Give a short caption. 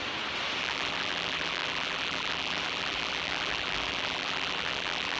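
Steady, even hiss of background room noise, with no distinct sounds standing out.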